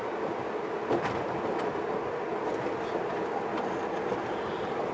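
Steady road noise heard inside a moving car's cabin: engine and tyres running on a highway, with a few faint clicks.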